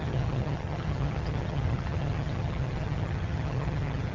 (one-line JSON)
{"title": "Trumbull, CT, USA - Sounds of a Bird Feeder, CT", "date": "2013-12-26 18:30:00", "description": "Crocus Lane, Avon, Connecticut\nSounds of a Bird Feeder. Mainly red cardinals.\nby Carlo Patrão", "latitude": "41.28", "longitude": "-73.24", "altitude": "139", "timezone": "America/New_York"}